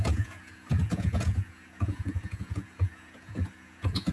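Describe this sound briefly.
Typing on a computer keyboard: quick runs of keystroke clicks in several bursts, with short pauses between them.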